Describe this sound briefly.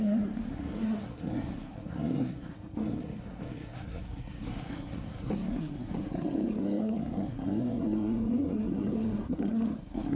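Yamaha YZ250F dirt bike's four-stroke single-cylinder engine running under load while ridden, its pitch rising and falling as the throttle is opened and briefly shut again and again.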